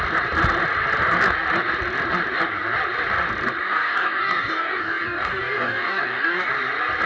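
RC jet boat's motor and jet drive heard from a camera on the deck, its pitch rising and falling with the throttle, over a loud rush of water and spray. Short sharp knocks come here and there as the hull strikes the water.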